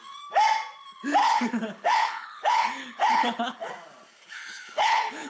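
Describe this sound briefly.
Cairn terrier barking at recorded fox noises played from a phone.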